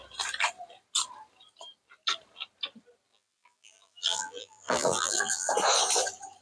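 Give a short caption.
Close-miked eating sounds: scattered wet lip smacks and chewing clicks as two people eat rice and adobo with their hands.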